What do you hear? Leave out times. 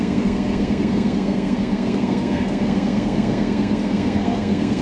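Scania K230UB city bus heard from inside the passenger cabin: its Scania DC9 diesel engine runs with a steady drone over road and cabin noise.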